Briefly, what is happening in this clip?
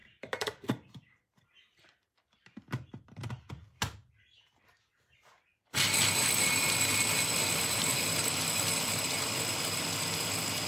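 Electric mini chopper with a glass bowl grinding roasted pistachios into a coarse powder, the first stage of making pistachio paste.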